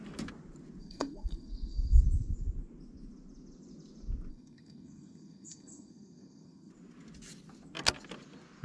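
Birds chirping in the background, with a short falling call about a second in. A low thump about two seconds in and a few sharp clicks near the end come from a rod and baitcasting reel being handled in an aluminium john boat.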